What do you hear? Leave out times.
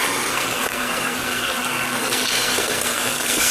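Camcorder handling noise over steady hiss and hum.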